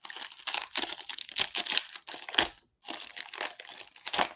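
Foil wrapper of a Donruss football trading card pack crinkling and tearing as it is ripped open by hand, in two stretches with a short pause near the three-second mark.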